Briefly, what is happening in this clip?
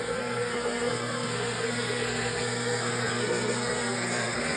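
Single-disc rotary floor machine running with its pad spinning on carpet: a steady electric-motor hum.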